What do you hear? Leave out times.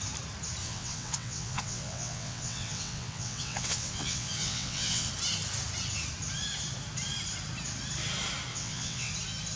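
Outdoor forest ambience.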